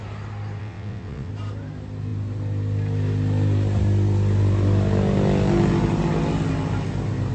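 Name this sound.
vehicle engine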